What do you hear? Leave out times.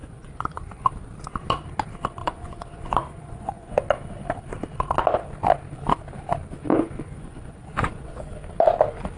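Close-miked chewing of crisp food.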